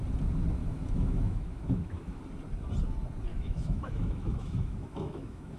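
Wind buffeting the microphone over a steady low rumble of water and boat on choppy water, with faint indistinct voices.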